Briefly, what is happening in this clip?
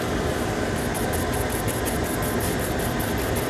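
Steady even hiss of machine noise, like a fan running, with no distinct events.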